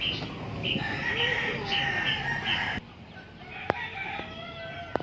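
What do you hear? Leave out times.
Chickens calling.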